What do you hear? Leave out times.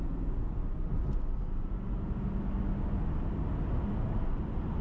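Supercharged Toyota Land Cruiser V8 engine and road noise while driving.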